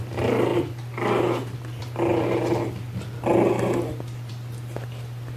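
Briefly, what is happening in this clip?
Norwich Terrier puppies growling in play.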